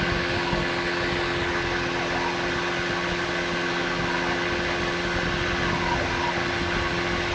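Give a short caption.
Steady cockpit drone of an American Champion Decathlon's piston engine and propeller in a climb, a constant even hum with no change in pitch.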